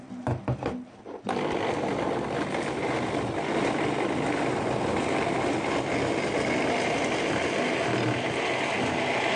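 Electric blender grinding a spice paste of soaked keluak nuts, shallots, garlic and roasted roots in a little water, running steadily for about eight seconds and stopping suddenly near the end. A few knocks come just before the motor starts.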